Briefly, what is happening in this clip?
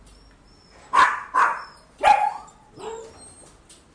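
Dog barking in short bursts.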